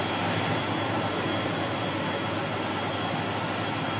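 Kelner 1400 cylinder vacuum cleaner running steadily at full power, a low hum under an even rushing noise with a faint high whine. The owner suspects its motor is partially burnt out.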